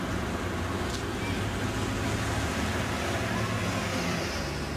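Diesel engines of city buses running as the buses pull past at close range, with traffic noise and tyres hissing on the wet road. The sound stays at a steady level.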